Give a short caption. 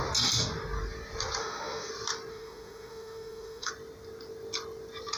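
Small clicks and light knocks of wires and a crystal radio board being handled.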